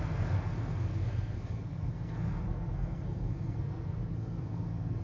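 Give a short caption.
Tunnel car wash heard from inside the car.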